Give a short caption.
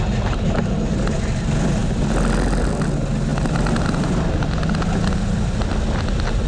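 Go-kart engine running at racing speed, heard from on board the kart; its note shifts up and down a little as the lap goes on.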